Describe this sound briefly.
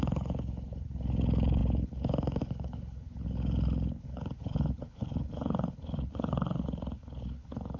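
F2 Savannah cat purring loudly while asleep.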